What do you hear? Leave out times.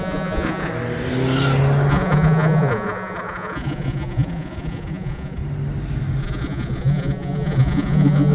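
Motorcycle engines passing one after another, accelerating out of a bend, their pitch rising again and again as they speed up.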